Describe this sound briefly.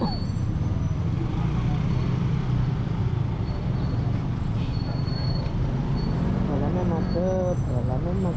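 Steady low rumble of wind and street traffic, heard from a moving electric scooter.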